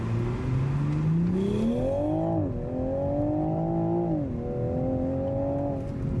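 A bone-stock 2021 Toyota Supra's engine and exhaust, heard from inside the cabin, accelerating hard: the revs climb, drop sharply at an upshift about two and a half seconds in, climb again and drop at a second upshift about four and a half seconds in, then hold and ease off near the end.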